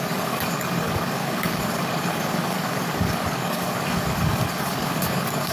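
Hands handling a clip-on wireless microphone and its plastic box with foam insert: a few sharp plastic clicks, the loudest near the end, over a steady low background hum.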